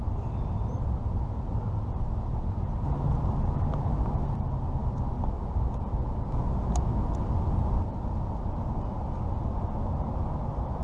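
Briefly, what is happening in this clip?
Steady low outdoor rumble, with a few faint clicks from a caulking gun being squeezed.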